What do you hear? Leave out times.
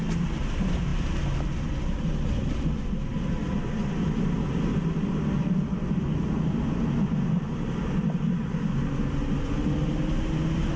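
Steady road and wind noise inside the cabin of a 2018 Tesla Model 3 Mid Range RWD driven hard on track, speeding up from about 50 to over 100 mph.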